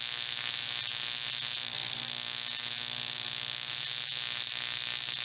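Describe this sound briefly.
TIG welding arc buzzing steadily while a crack in a two-stroke dirt bike's engine case half is welded.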